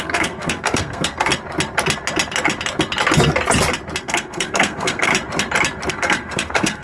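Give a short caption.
A 105-year-old Woodpecker hit-and-miss engine running.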